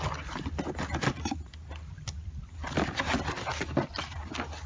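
A knife slitting the packing tape on a cardboard shipping box, then the cardboard flaps being pulled open: scratchy cutting and rustling with sharp cardboard knocks about a second in and again about four seconds in.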